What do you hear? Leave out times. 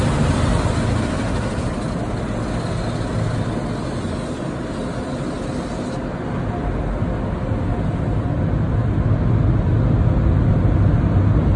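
Automatic car wash heard from inside the car's cabin: water and foam spraying and washing gear working over the windshield and body, a steady low rumble with hiss.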